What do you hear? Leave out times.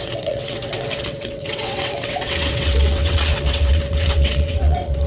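Small metal motorcycle fork parts (bolts and spacers) clinking and clicking as they are handled, a few sharp clicks standing out.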